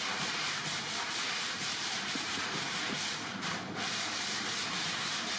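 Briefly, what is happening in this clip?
Hand sanding block rubbed back and forth over a foam surfboard blank, a continuous scratchy rasp of quick strokes.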